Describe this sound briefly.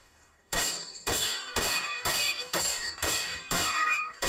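A pistol fired in rapid strings of shots, with steel target plates ringing out as they are hit. There are brief pauses between the strings.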